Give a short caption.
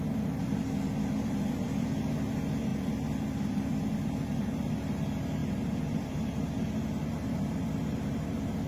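Steady drone of a boat's engine running on deck at sea, an even low hum that holds without change.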